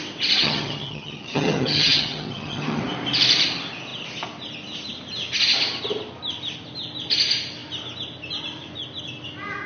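Young chicks peeping: loud, shrill peeps every second or two, with quicker, softer chirps in between. A single thump sounds about one and a half seconds in.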